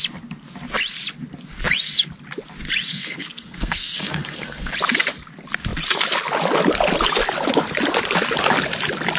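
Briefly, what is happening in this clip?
Shallow lake water splashing and sloshing in an irregular run of splashes.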